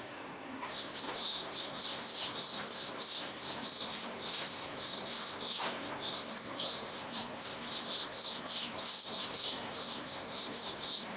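A whiteboard eraser rubbing across a whiteboard in rapid back-and-forth strokes as the board is wiped clean. The scrubbing starts about half a second in and keeps up steadily until it stops near the end.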